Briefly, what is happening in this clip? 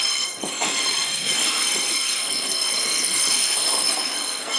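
Southeastern Class 395 Javelin electric train running into the platform, with a high-pitched squeal from its wheels that drops out and returns several times over a rumble.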